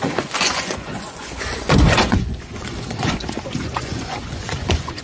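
Thuds of lumpfish and net being handled on a small open boat: a loud heavy thud about two seconds in, a second just after it, and a sharper knock near the end.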